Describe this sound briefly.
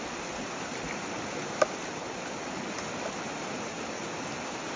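River water flowing and rushing steadily, with a few sharp clicks.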